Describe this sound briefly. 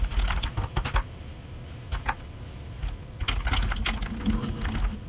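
Typing on a computer keyboard to enter a terminal command, in two quick runs of keystrokes.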